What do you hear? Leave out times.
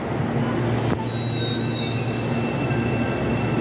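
CPTM Series 9500 electric commuter train moving along the platform, with a steady low hum and wheels squealing on the rails.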